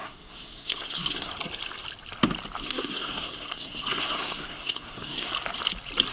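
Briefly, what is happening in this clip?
Kayak paddle strokes: water trickling and dripping off the blade.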